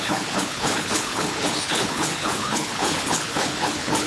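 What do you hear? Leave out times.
Tweetsie Railroad No. 190, a narrow-gauge 2-8-2 steam locomotive, running under steam as heard from inside its cab: a constant steam hiss with a steady rhythmic beat.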